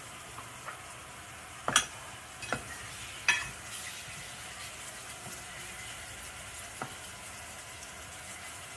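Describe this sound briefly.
Chicken pieces frying in a pan, a steady sizzle, with occasional sharp clicks and knocks of utensils.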